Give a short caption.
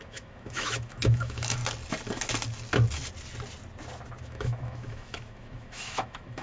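Trading cards and their packaging being handled on a table: rubbing and scraping, with several sharp clicks and taps spread through.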